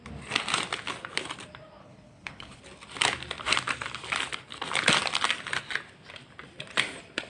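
Foil sachet crinkling as it is handled and powder is spooned out of it: irregular crackles starting about half a second in and going on throughout.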